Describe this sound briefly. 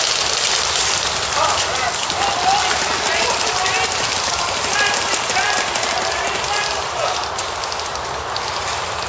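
Airsoft skirmish: a continuous rattle of rapid clicks from airsoft guns firing.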